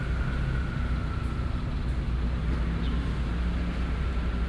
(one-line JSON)
{"title": "Minrong Park, Taipei City - Quiet little park", "date": "2014-04-27 13:16:00", "description": "Quiet little park\nSony PCM D50+ Soundman OKM II", "latitude": "25.04", "longitude": "121.54", "altitude": "14", "timezone": "Asia/Taipei"}